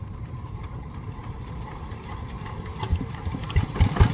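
Single-cylinder diesel engine of a hand tractor being hand-cranked, turning over with a fast even rhythm that builds, then firing about three seconds in with loud, sharp knocks as it catches and starts.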